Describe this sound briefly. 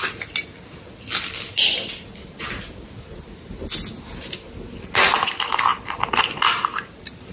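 Small plastic slime and clay containers being handled and opened, with irregular clicks, taps and rustles.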